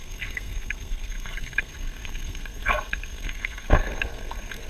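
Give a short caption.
Underwater sound through a GoPro's waterproof housing during a scuba dive: a steady muffled low rumble with scattered clicks and knocks.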